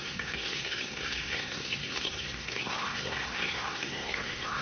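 Flour-dredged pieces frying in hot grease in a pan: a steady sizzle with frequent small pops and crackles.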